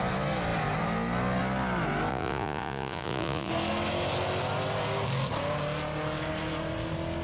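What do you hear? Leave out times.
Drag cars launching and accelerating down the strip, engine pitch climbing again and again through the gear changes.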